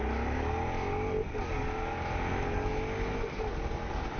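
Yamaha Bulldog 1100's air-cooled V-twin pulling hard, its pitch climbing, dropping at a gear change about one and a half seconds in, then climbing again to another shift near the end. Heavy wind rush on the microphone at speed.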